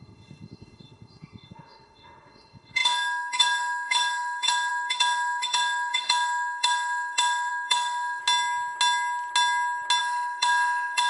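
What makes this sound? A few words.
crossing bell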